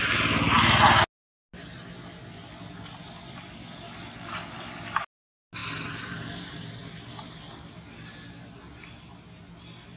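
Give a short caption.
A small bird chirping over and over.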